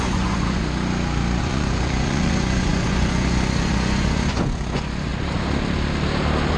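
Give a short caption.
Racing go-kart engine running hard at speed, heard from on board.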